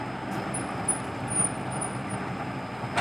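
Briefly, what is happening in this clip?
Komatsu PC120-5 hydraulic excavator's diesel engine running steadily under work as the boom and bucket move.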